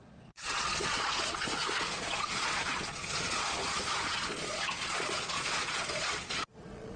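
Plastic-gloved hand squishing and tossing raw chicken drumsticks in a wet marinade in a stainless steel bowl: loud wet squelching and glove crinkle with a few sharper knocks. It starts suddenly about half a second in and cuts off abruptly near the end.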